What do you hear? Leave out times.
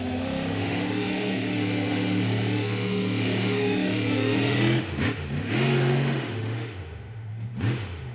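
A 1,500-horsepower competition monster truck engine revving hard, its pitch rising and falling as the throttle is worked.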